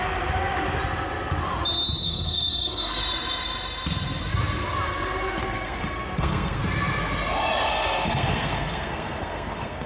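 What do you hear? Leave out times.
Volleyball game sounds in a large sports hall: repeated ball hits and thuds, with players shouting and calling.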